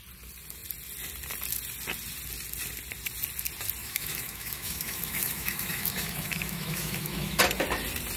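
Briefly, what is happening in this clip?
Chicken thighs sizzling over a hot charcoal grill, a steady sizzle with many small crackles.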